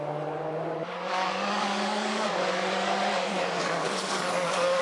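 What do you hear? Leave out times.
Turbocharged four-cylinder World Rally Car engines at full throttle as several rally cars pass in turn, the first a Ford Focus RS WRC. The pitch steps with each rapid gear change and is cut off sharply a few times, where one pass ends and the next begins.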